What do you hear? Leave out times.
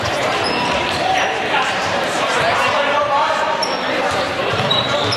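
A handball bouncing on a hardwood gym floor as players dribble and pass, mixed with players' voices calling out, all echoing in a large gymnasium.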